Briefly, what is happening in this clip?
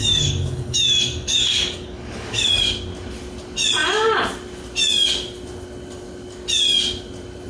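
A bird calling.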